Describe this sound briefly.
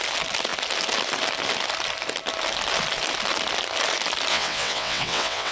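Heavy typhoon rain pattering on an umbrella and the wet ground, an even steady hiss, with a faint steady tone underneath.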